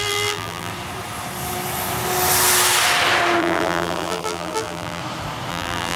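A short truck horn toot at the very start, then a Volvo FH truck's engine and tyres passing close by, swelling to a peak about two and a half seconds in and fading with a falling pitch.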